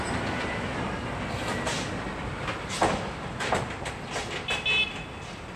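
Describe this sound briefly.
Road traffic passing close by: cars, a motorcycle tricycle, vans and trucks with their engines running.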